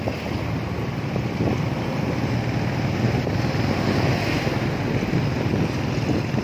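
Wind buffeting the microphone of a moving motorcycle, over the steady running of its engine and road noise.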